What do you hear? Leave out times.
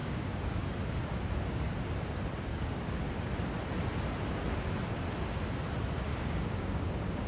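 Whitewater of a large, fast river surging through a narrow rock gorge: a loud, steady rush of water.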